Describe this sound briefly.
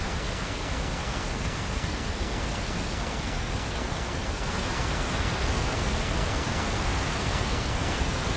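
Steady heavy rain, an even hiss with a low rumble underneath.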